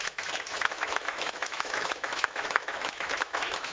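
Congregation applauding: many hands clapping in a dense, even patter.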